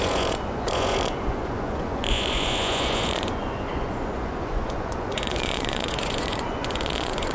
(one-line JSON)
{"title": "Morasko nature reserve, among trees - rubbery trunks", "date": "2015-03-01 14:12:00", "description": "a tree leaning on a different, very tall tree that is swung by strong wind. trunks rubbing against each other making a rubbery squeak.", "latitude": "52.48", "longitude": "16.90", "altitude": "132", "timezone": "Europe/Warsaw"}